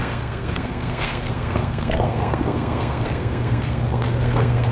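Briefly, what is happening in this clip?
Soft rustling of robes and light footsteps, picked up close by a clip-on microphone, with scattered small taps and clicks over a steady low hum.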